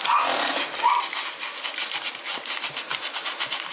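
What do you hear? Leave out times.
Mame shiba puppy giving many short, high yips and little barks in play.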